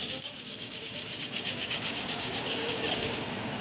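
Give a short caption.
Metal rubbing and scraping as a rear brake caliper is worked back onto its bracket and disc by hand.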